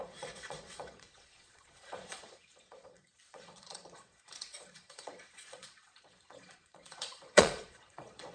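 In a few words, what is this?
water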